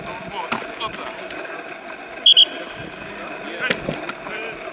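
Two short, loud blasts of a whistle about two seconds in, over scattered shouting of players, with a sharp knock a little after.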